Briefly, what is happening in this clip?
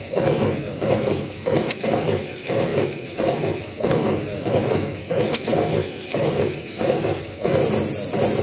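Gas-fired automatic wok-tossing stir-fry machine cooking fried rice: its mechanism rocks the wok back and forth in a steady, even rhythm, the rice rattling and sizzling with each toss, over a constant high hiss.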